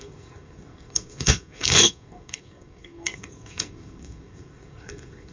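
Small metallic clicks and taps from a screwdriver and brass alarm-clock movement parts being handled, with a louder short clatter a little after one and a half seconds in.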